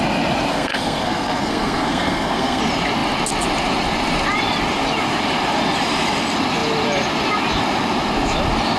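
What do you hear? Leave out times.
Outdoor ambience at a riverside.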